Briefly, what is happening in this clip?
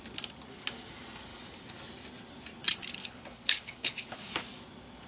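A snap-off utility knife and steel ruler worked on a cutting mat while cutting a leather strap.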